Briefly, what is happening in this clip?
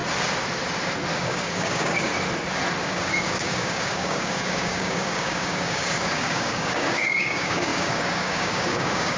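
Caterpillar 352 demolition excavators running while their grapples grab and drop scrap metal and concrete rubble: a steady din of scraping and repeated metallic clanks and knocks, with a few brief high metal squeals.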